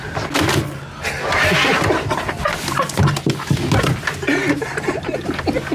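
Several men holding back laughter: short snickers and breathy bursts through closed mouths, with a few sharp clicks and smacks among them.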